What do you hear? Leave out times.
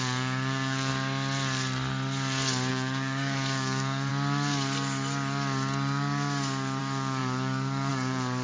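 Backpack brush cutter's small engine running at high revs while cutting dense grass and weeds.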